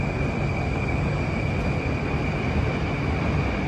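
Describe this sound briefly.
Moscow metro train running with a steady rumble and a high, even whine that fades away.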